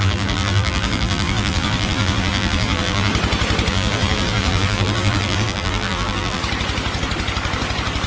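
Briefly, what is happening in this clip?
Hand-cranked single-cylinder stationary diesel engine starting.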